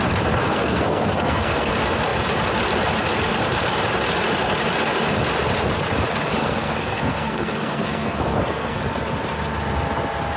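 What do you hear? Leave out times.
Case IH 2388 Axial-Flow combine's diesel engine running steadily.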